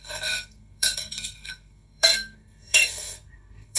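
Metal spoon scraping and clinking against a ceramic bowl as sauce is spooned out, in about five sharp strokes roughly a second apart.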